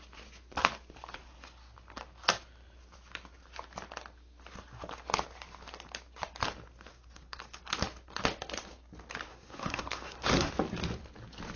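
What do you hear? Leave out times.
Clear plastic packaging bag crinkling and crackling as it is handled and torn open.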